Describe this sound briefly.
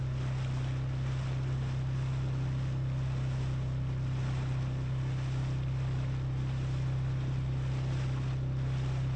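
An inflatable boat's outboard motor running at a steady speed while under way, with wind buffeting the microphone and water rushing past.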